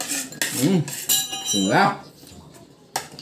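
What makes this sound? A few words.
cutlery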